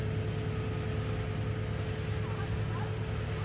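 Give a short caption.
Motorboat engine running steadily at speed, a constant low drone with a steady whine above it, over the rush of churning wake water and wind on the microphone.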